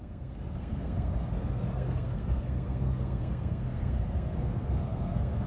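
A low, steady engine-like rumble that fades in over the first second and then holds.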